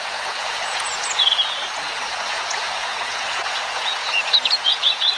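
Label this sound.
stream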